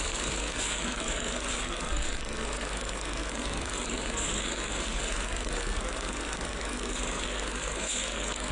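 Steady background noise with a low hum, broken by a few faint clicks and a brief louder swell about two seconds in.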